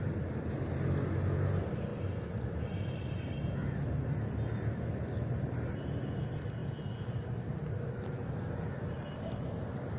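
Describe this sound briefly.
Steady low engine rumble, like distant road traffic, with a few short high-pitched calls now and then.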